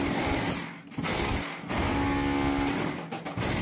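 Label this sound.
demolition hammer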